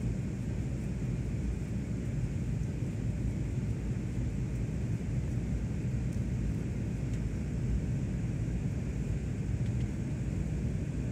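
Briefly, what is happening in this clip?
Airliner cabin noise during the climb after takeoff: a steady low rumble of engines and rushing air.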